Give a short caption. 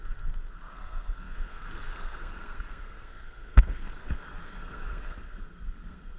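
Gusty wind buffeting the action camera's microphone, with small waves washing up on the sand.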